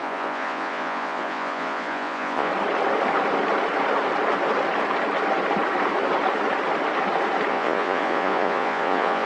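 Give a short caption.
Steady rushing outdoor ambience with no distinct events.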